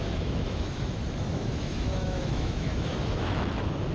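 Wind rushing over the camera microphone during a tandem skydive: a loud, steady roar with no letup.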